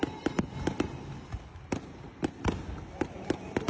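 Aerial fireworks bursting overhead: a rapid, irregular string of sharp bangs, over a dozen in about four seconds.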